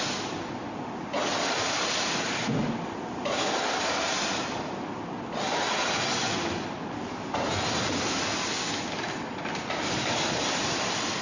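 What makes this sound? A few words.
scraping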